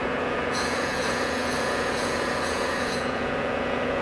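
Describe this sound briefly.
Hob sharpening machine running, its dish grinding wheel sharpening the flutes of a gear hob.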